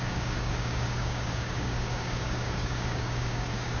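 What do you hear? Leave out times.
Steady room background noise: a constant low hum with an even hiss over it, unchanging throughout.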